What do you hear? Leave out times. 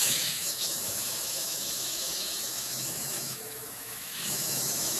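Water from a hose spray nozzle hitting a window and the housewrap around it.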